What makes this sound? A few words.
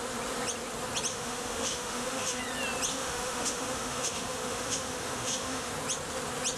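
honeybees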